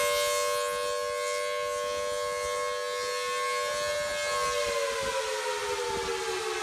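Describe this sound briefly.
Federal Signal Thunderbolt 1000BT outdoor warning siren sounding a steady, loud two-tone chord.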